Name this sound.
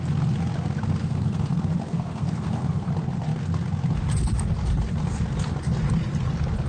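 wind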